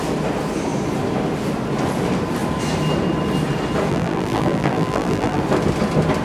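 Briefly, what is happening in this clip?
New York City subway station ambience: a steady rumble of trains echoing through tiled passageways. A thin high whine comes and goes over it, and sharp clicks are scattered through it.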